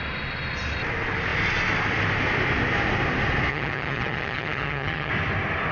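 Jet airliner flying low overhead, its engine roar swelling to its loudest about three and a half to four and a half seconds in, then easing slightly.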